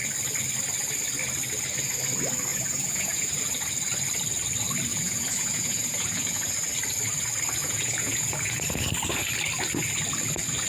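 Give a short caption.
Steady trickling water in a pond, with a few short splashes and knocks as a person wades waist-deep and sweeps a hand net through the water.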